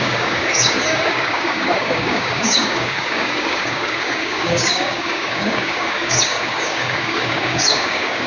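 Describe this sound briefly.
Steady rush of flowing stream water.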